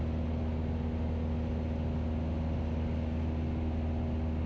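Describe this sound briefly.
A Cessna 172RG's 180 hp four-cylinder piston engine and propeller droning steadily in flight, with a constant rush of airflow over the externally mounted camera.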